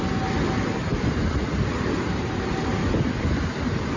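JR West 225 series 0 electric multiple unit running through the station at speed. Its wheels and cars make a loud, steady rumble and rush as the train goes past close by.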